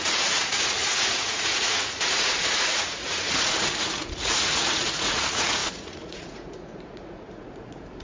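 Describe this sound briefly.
Thin plastic carrier bag crinkling and rustling as hands rummage through it, in quick irregular bursts.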